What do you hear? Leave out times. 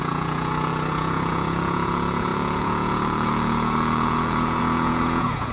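Go-kart engine running steadily at speed.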